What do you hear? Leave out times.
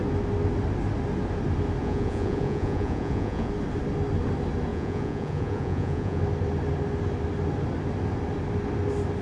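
Train running steadily along the track.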